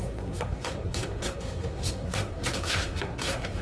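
A tarot deck being shuffled by hand: a quick, uneven run of short card clicks, several a second.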